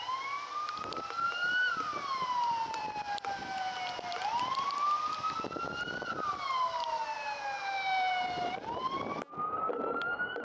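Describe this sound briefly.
Sirens of a column of fire service vehicles wailing.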